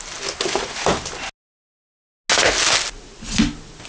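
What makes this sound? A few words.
cardboard box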